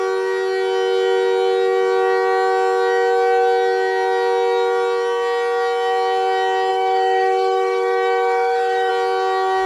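Montreal Canadiens goal horn blowing one long, steady chord of two low notes, held without a break.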